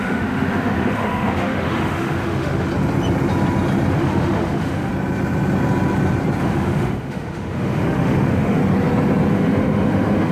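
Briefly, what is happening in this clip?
Excavator's diesel engine running steadily at idle, a continuous heavy hum with a thin steady whine over it.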